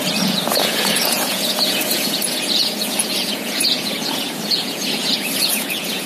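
Horse grazing: faint, irregular tearing and munching of grass, roughly once a second.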